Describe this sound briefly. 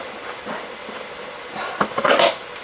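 Scattered handling noises: knocks, taps and rustles of things being moved about on the floor.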